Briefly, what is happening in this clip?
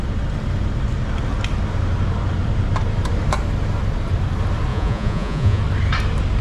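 Steady low background rumble, with occasional sharp metallic clicks and taps from a socket wrench loosening the bolts of a Honda PCX scooter's CVT cover.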